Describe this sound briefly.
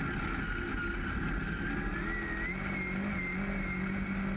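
Dirt-track race car engine running hard, heard loud from inside the cockpit.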